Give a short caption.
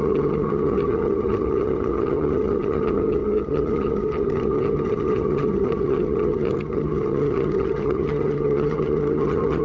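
Snowmobile engine running at a steady cruising speed, its pitch dipping slightly early on and easing back up, with no sharp revs or stops.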